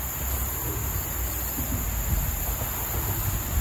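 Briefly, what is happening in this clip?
Insects buzzing steadily at a high pitch, over a low, uneven rumble of wind on the microphone.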